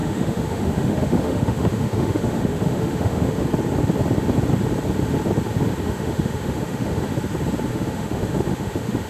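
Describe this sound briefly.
Steady, dense rushing noise, strongest in the low and middle range, unbroken throughout.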